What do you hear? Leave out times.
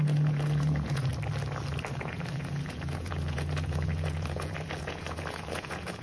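Tofu simmering in a thick sweet soy bacem sauce in a wok, bubbling and crackling steadily, with a steady low hum underneath.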